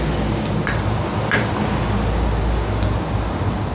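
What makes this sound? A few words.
ladle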